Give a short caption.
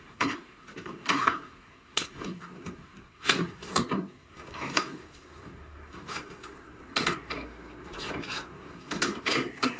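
Metal clinking and clatter of a wrench, nuts and bolts as a pedal go-kart's steel tube frame is unbolted by hand. Irregular sharp clicks and knocks come with a few quieter pauses.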